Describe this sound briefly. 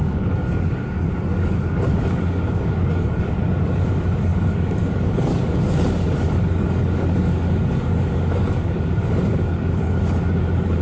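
Truck engine running at a steady drone while driving, with a few short rattles and clatters as the truck jolts along.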